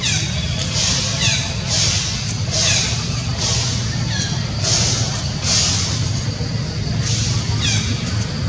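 A high animal call repeated about once or twice a second, each call sliding down in pitch, over a steady low rumble.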